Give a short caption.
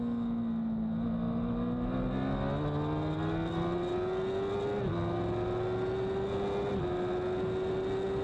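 Honda CBR1000RR sportbike's inline-four engine at racing speed, its revs climbing and falling with the gear changes as it accelerates out of corners and slows for the next.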